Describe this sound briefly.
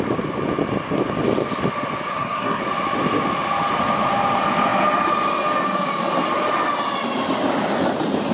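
Diesel locomotive's multi-chime air horn sounding for a grade crossing.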